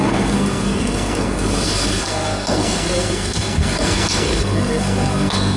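Kway teow noodles sizzling in a hot wok as they are stir-fried, with a surge of sizzle at the start as two eggs go in. The metal spatula knocks and scrapes against the wok a few times.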